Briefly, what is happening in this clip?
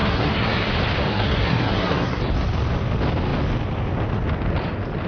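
Strong wind rushing and buffeting over the microphone: a loud, steady rumble with no engine tone or separate impacts standing out.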